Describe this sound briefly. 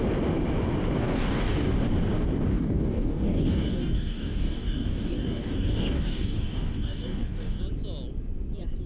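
Steady wind rushing and buffeting over a camera microphone in flight under a tandem paraglider, a loud low rumble that swells and eases without stopping.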